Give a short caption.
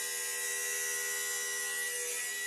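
A stone-cutting bridge saw's blade cutting through a granite slab: a steady, high grinding whine with several held tones.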